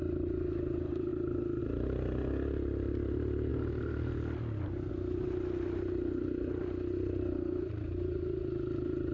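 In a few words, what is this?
dirt bike engine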